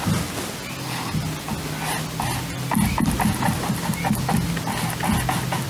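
A small paintbrush dabbing and scrubbing acrylic paint onto a stretched canvas: a run of soft, quick taps that get busier about three seconds in, faint over a low steady hum.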